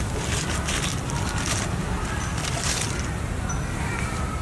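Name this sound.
monkey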